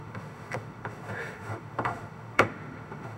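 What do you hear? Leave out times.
A pen scratching and rubbing across the bare wooden board of a dismantled upright piano, with scattered light clicks and taps on the wood.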